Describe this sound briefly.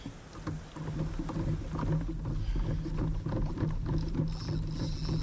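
Water splashing and slapping against a plastic kayak hull as a hooked fish tows it along, with wind rumbling on the microphone and scattered knocks on the hull.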